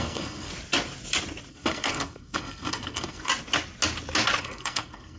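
Plastic printer housing being handled: a scraping rush about the start as the printer is turned round on the bench, then a string of irregular sharp clicks and knocks from its plastic covers being opened and worked, dying away near the end.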